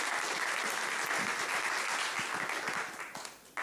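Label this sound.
applause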